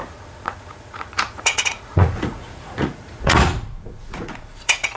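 Clicks and knocks of a Fluke 175 multimeter's plastic case and flip-up tilt stand being handled while its back screws are undone with a screwdriver. Two heavier thumps come about two seconds in and about three and a half seconds in, the second the loudest.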